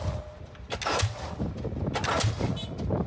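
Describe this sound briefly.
Crane-hung pile hammer driving a concrete sheet pile.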